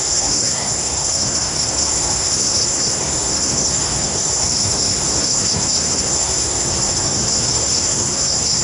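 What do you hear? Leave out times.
Night insect chorus of crickets: two steady, high continuous trills.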